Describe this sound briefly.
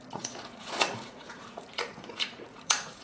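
Close-miked eating: a run of wet chewing and smacking sounds.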